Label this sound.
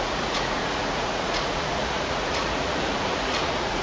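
ticking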